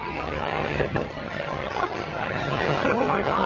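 Voices talking indistinctly amid the chatter of a busy restaurant dining room, with a brief knock about a second in.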